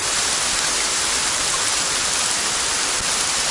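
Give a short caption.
Steady rain falling, an even hiss that holds the same strength throughout.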